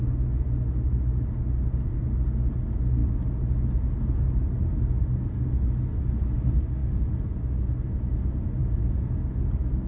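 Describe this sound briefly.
A car cruising at motorway speed, heard from inside the cabin: a steady, low rumble of engine and tyre noise.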